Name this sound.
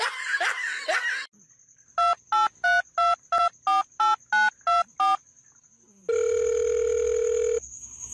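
phone beeps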